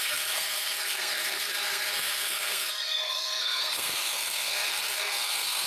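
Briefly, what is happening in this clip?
Oscillating multi-tool with a diamond-grit grout-removal blade grinding old cement grout out of the joints between ceramic floor tiles: a steady buzzing scrape.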